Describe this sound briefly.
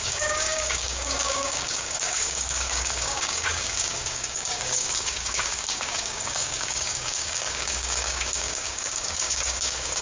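Beaten egg frying in hot oil in a wok: a steady sizzle with many small crackling pops.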